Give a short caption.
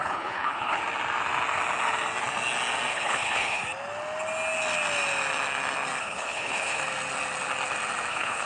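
Electric angle grinder cutting steel rebar stubs: a steady motor whine over the harsh hiss of the disc biting into the steel. The motor pitch rises several times as the disc eases off the bar.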